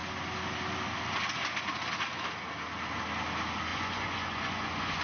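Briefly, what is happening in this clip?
Deutz-Fahr tractor engine running steadily under load while driving a front and rear mower combination through grass, with a constant low hum. A few short sharp cracks come through now and then.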